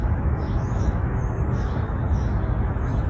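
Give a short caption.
Small birds chirping: many short, high chirps throughout, over a steady low background rumble.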